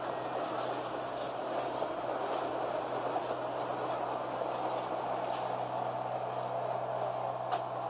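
Passenger train running steadily along the track: a continuous rolling rumble with a constant low hum and a few faint clicks, one sharper click near the end.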